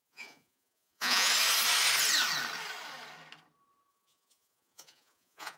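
Ryobi sliding miter saw cutting a half-lap notch in a small piece of wood. It starts suddenly at full loudness, its motor whine rising as it gets up to speed, then the whine falls as the blade winds down over about two seconds. A few light clicks come before and after the cut.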